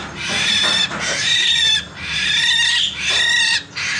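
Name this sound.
myna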